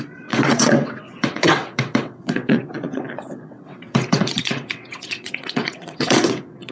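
A string of irregular knocks and thumps, with one short, louder burst near the end.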